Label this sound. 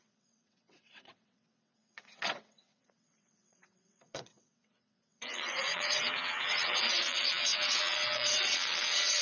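circular saw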